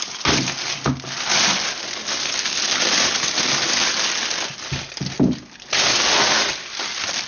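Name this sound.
plastic bag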